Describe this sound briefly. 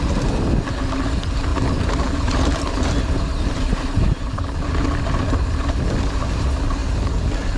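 Mountain bike ridden over a rough trail: steady rumble of wind on the microphone with rattling and scattered knocks from the bike and tyres.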